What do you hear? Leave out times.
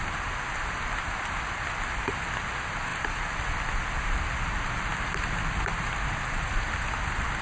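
Steady rain with scattered sharp clicks of individual drops.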